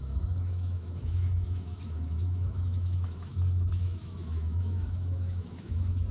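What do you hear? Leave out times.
Wind buffeting the phone's microphone.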